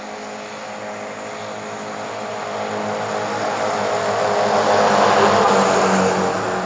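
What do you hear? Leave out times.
Vehicles passing on a road.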